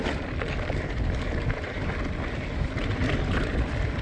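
Wind buffeting the microphone of a handlebar camera on a Giant Stance mountain bike rolling over a rocky dirt trail, with tyre crunch and scattered clicks and rattles from the bike over the rough ground.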